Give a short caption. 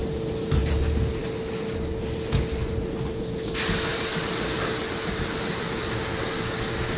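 Hose-fed spray gun hissing as it sprays a foam sculpture.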